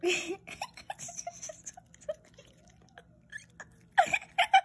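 Maltese puppy licking and smacking at peanut butter on a spoon: a run of short wet smacks and clicks, with a cluster of louder quick pulses near the end.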